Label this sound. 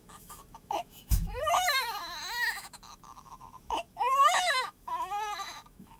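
baby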